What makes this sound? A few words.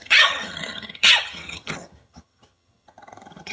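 dog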